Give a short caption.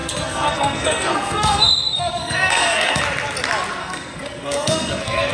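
Volleyball being struck and bounced in a gymnasium, sharp smacks scattered through a rally, with players shouting and calling out among the hits and the sound echoing in the hall.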